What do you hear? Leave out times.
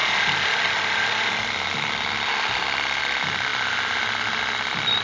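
Milwaukee M12 Fuel Hackzall reciprocating saw making a relief cut through the metal sleeve of a control arm bushing held in a vise.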